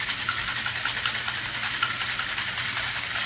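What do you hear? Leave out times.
Cocktail shaker being shaken hard.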